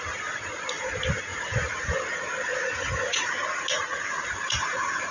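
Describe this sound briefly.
Sharp finger snaps, about eight, irregularly spaced.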